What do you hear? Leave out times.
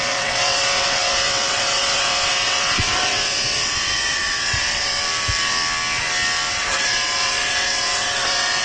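Corded electric dog grooming clipper buzzing steadily as it shaves a Maltese's coat short around the head and face.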